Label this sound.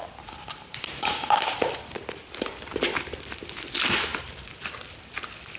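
slime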